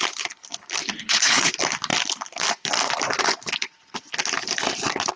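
A wrapper being handled and opened to get at a baseball card box topper, crinkling and tearing in bursts with short pauses.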